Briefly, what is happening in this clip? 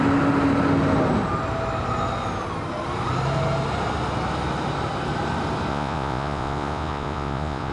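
Diesel engines of FDNY fire apparatus, a ladder truck and an engine, running on the street.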